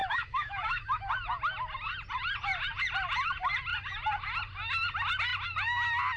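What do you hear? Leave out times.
A pack of coyotes howling and yipping together: a dense chorus of quick high yips mixed with a few longer wavering howls that rise and fall.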